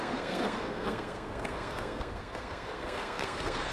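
Steady noise of roller hockey skating: skate wheels rolling over a plastic rink floor and wind on a body-worn camera, with a few faint clicks.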